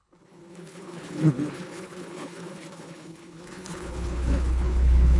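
Flies buzzing faintly, wavering in pitch, starting about half a second in after a moment of silence. A low rumbling drone swells in underneath about halfway through.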